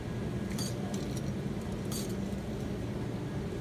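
Steady low mechanical hum, with a few brief clicks and rustles as metal tongs pick through a bin of live crawfish.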